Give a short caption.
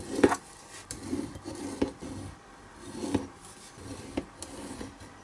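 Snap-off utility knife cutting and scoring thin printed card against a steel ruler on a cutting mat: irregular short scratchy strokes and clicks.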